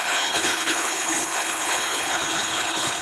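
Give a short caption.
DeWalt DCPW550 cordless 550 PSI power cleaner's motor and pump running steadily.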